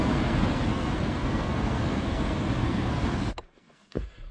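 Small mountain waterfall pouring into a pool: a steady rush of water that cuts off suddenly just under three and a half seconds in, leaving only a few faint light knocks.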